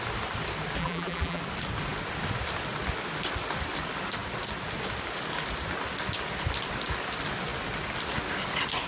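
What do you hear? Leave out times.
Steady rain falling, a constant hiss with many sharp drop ticks striking a nearby surface.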